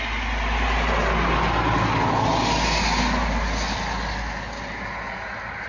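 A road vehicle passing by, its sound swelling to a peak about halfway through and then fading away.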